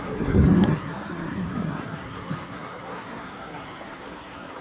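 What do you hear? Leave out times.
Steady rain falling.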